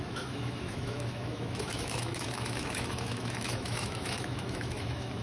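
Pot of chicken tinola broth simmering under a layer of fresh spinach, with soft irregular ticks and pops over a steady low hum.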